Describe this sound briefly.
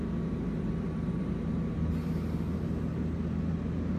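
City bus engine idling at a stop, heard from inside the bus.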